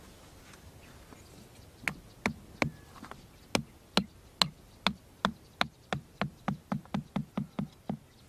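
Small hammer tapping a wooden stake into the ground: about twenty sharp knocks that come quicker toward the end, then stop.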